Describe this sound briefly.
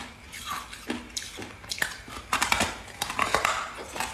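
Close-up crunching and chewing of hard ice: a steady run of sharp cracks and crunches as mouthfuls are bitten off and ground between the teeth.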